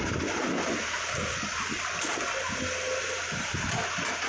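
Link-Belt Sumitomo long-reach excavator dredging wet canal mud: the bucket drags through sludge and lifts, with water splashing and pouring off it, over the steady noise of the machine, with scattered low thumps.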